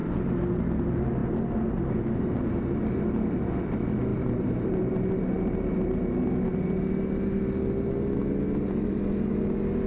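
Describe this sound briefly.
Ducati Panigale V4 superbike with a Termignoni exhaust, heard from the rider's seat: its V4 engine runs steadily while cruising.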